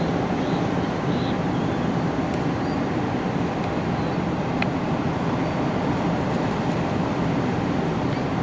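Wind and surf from an approaching hurricane, a steady, even rushing noise. Near the end it turns louder and gustier.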